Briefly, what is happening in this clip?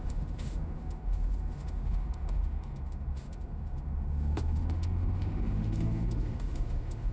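Lexus SC300's 2JZ straight-six engine running while driving, heard from inside the cabin with road rumble.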